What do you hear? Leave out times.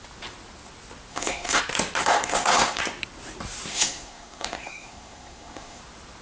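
Tarot cards handled.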